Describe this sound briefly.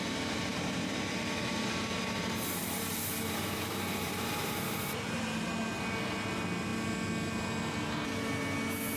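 Three-roll steel section bending machine running as it curves steel I-beams: a steady mechanical hum with several held tones and hiss.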